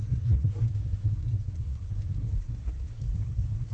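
Barn owl tearing at a rat carcass on the nest-box floor: a few soft clicks and scuffs, several in the first second, over a steady low rumble.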